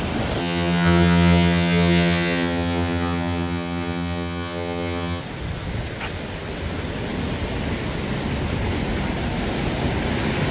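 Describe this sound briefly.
Surf washing onto a sandy beach.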